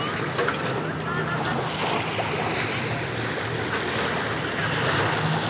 Harbor ambiance
OKM II binaural capsules
ZoomH5
Senheiser MKE600